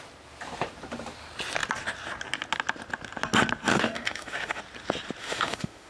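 Handling noise of a camera being picked up and carried: irregular clicks, knocks and rustling, loudest about halfway through.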